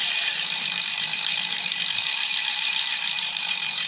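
Bicycle freehub ratcheting steadily as a rear wheel spins freely, a rapid run of clicks.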